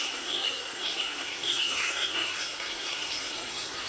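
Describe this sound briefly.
Rainforest ambience: many birds chirping and calling at once, sharp short calls overlapping throughout, over a steady background hiss.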